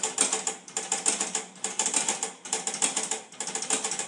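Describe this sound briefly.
Electromechanical pinball machine's relays and stepper units clicking rapidly and continuously, a dense mechanical clatter.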